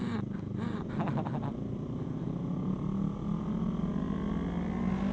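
Motorcycle engine running under way, then pulling up through the revs with a steadily rising pitch over the second half.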